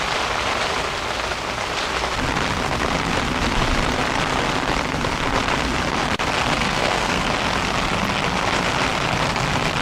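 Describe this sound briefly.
Heavy rain falling steadily on a dome tent's fabric.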